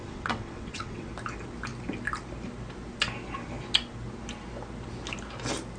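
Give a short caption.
Close-up chewing and wet mouth noises of a man eating saucy steak and baked beans, with irregular sharp smacks and clicks between quieter stretches.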